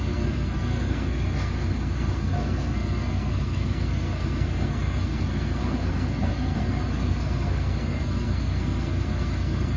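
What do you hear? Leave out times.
City bus engine and road noise heard from inside the cabin: a steady, even low rumble with no starts, stops or changes.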